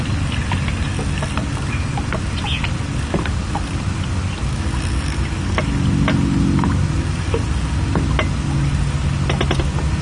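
Low rumble of wind and small waves against a boat, with scattered faint clicks and knocks.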